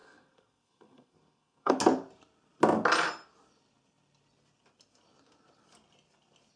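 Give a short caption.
Steel spanners clinking on a nut and the welder's sheet-metal cabinet while the earth cable's terminal nut is undone, with small metallic ticks and taps throughout.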